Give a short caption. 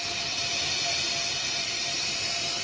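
Steady rushing machinery noise with a strong hiss, running without a break.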